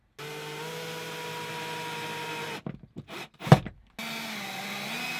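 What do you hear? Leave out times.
Cordless drill driving self-tapping screws into a campervan roof panel.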